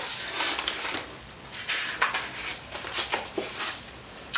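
Soft, intermittent rustling and handling noises of a hardback picture book being picked up and held open, a little louder near the end.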